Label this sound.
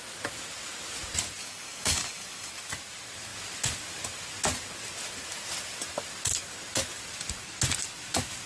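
chopping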